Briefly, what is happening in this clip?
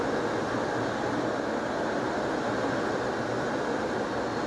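Steady cockpit noise inside an F-15 Eagle fighter in flight, an even rushing sound with no distinct engine tone.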